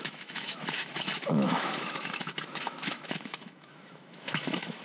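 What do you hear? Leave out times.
Scattered sharp clicks and taps as a whitefish is handled in a metal fish grabber over the ice.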